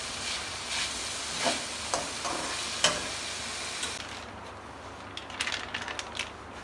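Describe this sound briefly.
Metal slotted turner scraping and clinking against a frying pan as chopped vegetables are stir-fried.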